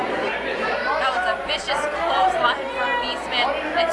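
Crowd of wrestling fans in an indoor hall, many voices talking and calling out at once with no single voice standing out.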